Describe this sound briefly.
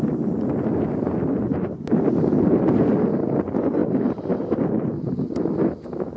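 Wind buffeting the microphone.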